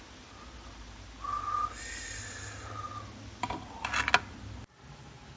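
A faint, thin whistle-like tone lasting about two and a half seconds, then a few light clicks about four seconds in as coffee grounds are scooped with a plastic scoop.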